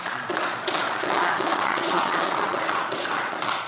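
Applause from members of a parliament chamber: a steady, dense patter of many hands clapping that begins to die down near the end.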